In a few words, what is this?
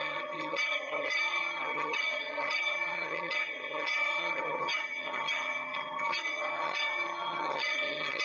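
gong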